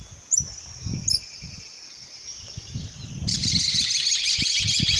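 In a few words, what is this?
bird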